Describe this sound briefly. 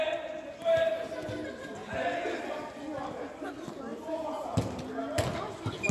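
Footballs being kicked and bouncing on artificial turf in a large covered hall: scattered sharp thuds that ring briefly.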